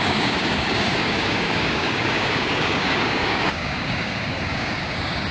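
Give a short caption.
Traffic on a flooded road.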